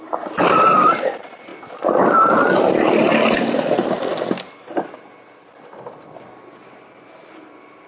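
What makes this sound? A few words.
snow blower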